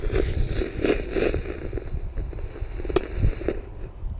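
Jumbo ground-spinner firecracker burning inside a PVC-pipe-lined hole in the ground: a rough, surging hiss, then a sharp pop about three seconds in and a smaller one about half a second later.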